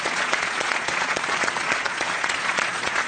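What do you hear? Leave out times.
Audience in a hall applauding, dense steady clapping.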